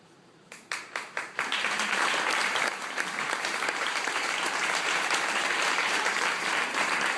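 Audience applauding: a few separate claps about half a second in, quickly swelling into full, steady applause.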